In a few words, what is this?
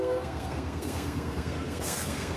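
train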